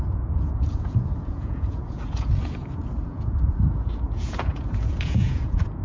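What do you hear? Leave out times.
Paper notebook being handled on a desk: pages and cover moving.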